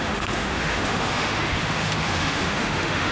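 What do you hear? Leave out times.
Steady outdoor street ambience: an even rush of wind and distant traffic.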